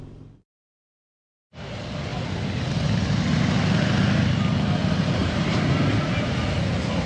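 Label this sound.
motorcycle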